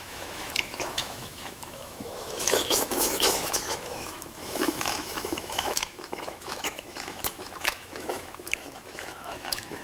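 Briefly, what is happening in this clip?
Close-miked eating: chewing and biting into braised dried pollack and crunchy bean sprouts.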